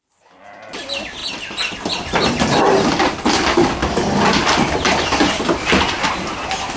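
Dogs playing on a wooden deck: a busy clatter of claws clicking and scrabbling on the boards, mixed with short animal vocal sounds. It fades in about half a second in and gets louder over the next two seconds.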